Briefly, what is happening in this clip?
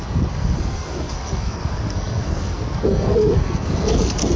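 Wind rumbling on the microphone of a camera riding on a moving bicycle, with a wavering low hum over it and traffic noise beneath.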